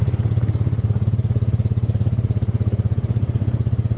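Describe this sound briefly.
A Honda Foreman ES ATV's single-cylinder four-stroke engine running steadily, with an even, rapid pulsing beat.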